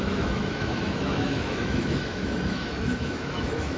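Western Railway EMU local train running along the platform: a loud, steady rumble of wheels on the rails, with a faint high whine above it.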